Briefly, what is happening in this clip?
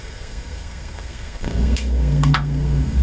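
Soft squishing and small clicks of a hand kneading mashed potato in a plastic bowl.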